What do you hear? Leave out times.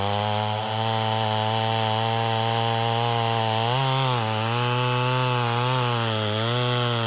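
Ported Homelite Super XL Auto two-stroke chainsaw running steadily.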